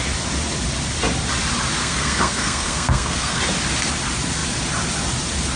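A pizza wheel cutter rolling through a baked pizza crust on a wooden board, making a few faint crunches over a steady kitchen hiss, with one sharp knock about two and a half seconds in.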